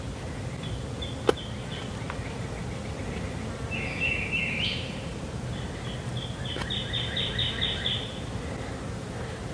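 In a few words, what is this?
bird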